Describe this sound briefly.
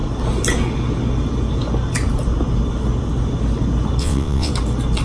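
Eating sounds: a metal fork tapping and scraping a plate a few times as food is picked up, with soft chewing and a steady low hum underneath.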